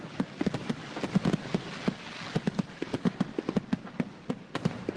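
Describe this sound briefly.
Aerial fireworks display: a few scattered shell bursts.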